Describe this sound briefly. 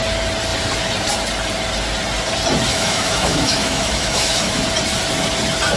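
Cooking on a gas stove: a steady hiss with scattered light clinks of a utensil against a pot, over a steady faint tone.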